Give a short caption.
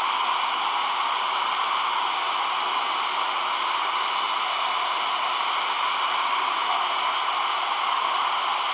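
Handheld hair dryer running steadily, an even rush of blown air with a faint steady whine, heating clear vinyl film to soften it while it is stretched over a goggle lens.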